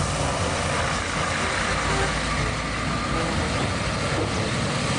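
Volvo FH truck and trailer driving past: a steady heavy diesel engine with tyre and road noise.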